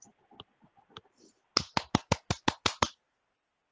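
A few faint ticks, then a quick, even run of about eight sharp clicks or claps, roughly six a second, lasting just over a second.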